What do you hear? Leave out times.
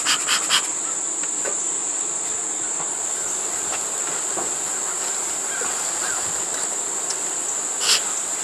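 Insects calling: a steady high-pitched drone.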